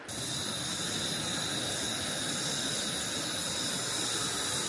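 Steady hiss of gas burning in a canister-top gas lantern with a mesh globe, starting abruptly just after the start and holding even.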